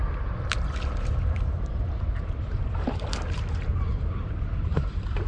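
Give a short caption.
Handfuls of mushed bread-and-fish-oil chum thrown onto calm sea water, landing with small sharp splashes several times. A steady low rumble runs underneath.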